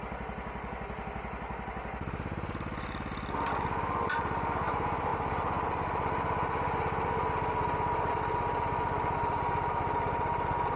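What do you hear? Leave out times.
Small engine of a homemade garden tractor running steadily.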